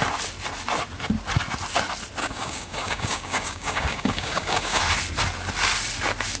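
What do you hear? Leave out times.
Dry kitchen scrub sponges, foam with a scouring-pad layer, squeezed and crushed in the hands: a dense run of crackling and rustling.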